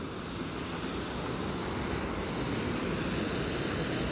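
Rushing water of a mountain stream, a steady hiss that grows slowly louder.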